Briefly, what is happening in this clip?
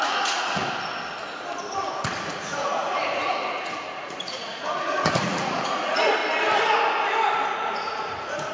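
Futsal players shouting and calling to each other, echoing in a large sports hall, with several sharp thuds of the ball being kicked.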